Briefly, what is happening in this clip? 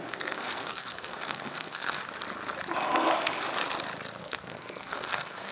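Crinkling and rustling of a plastic obstetric sleeve, with straw bedding, as a gloved hand works at a calf's front hoof during an assisted calving. The crackling is irregular throughout.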